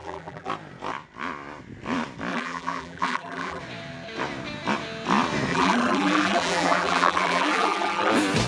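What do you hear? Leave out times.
Dirt bike engine revving hard in repeated bursts, its pitch rising and falling as the rider works the throttle on a climb.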